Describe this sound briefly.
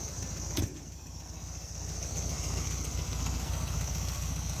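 Volkswagen Beetle's air-cooled flat-four engine idling steadily.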